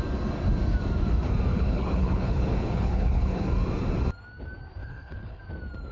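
A wailing siren that slowly rises and falls in pitch, twice, over a loud low rumble; the rumble drops away abruptly about three and a half seconds in while the siren carries on.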